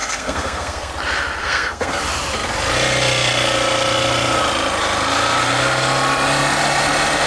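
Motorcycle engine idling with a low, even pulse, then pulling away about two and a half seconds in and running at a steady low speed, heard from on the bike.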